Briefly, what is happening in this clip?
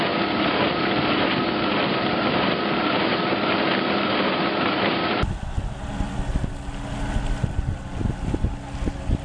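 Diesel engine of a tracked tractor carrying an excavator-arm ditch cleaner running steadily.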